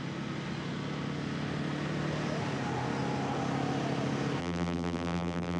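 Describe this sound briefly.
Several quad bike engines running, growing steadily louder as the bikes approach.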